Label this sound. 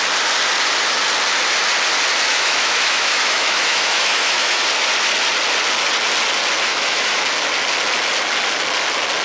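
firecrackers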